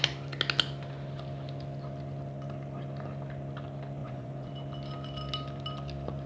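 A cat crunching dry kibble from a bowl: a quick run of crisp crunches in the first second, then fainter chewing ticks, over a steady low hum.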